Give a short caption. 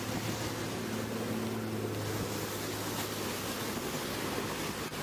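Wind buffeting the microphone over the rush of the sea against a moving fishing boat, with the boat's engine droning steadily underneath.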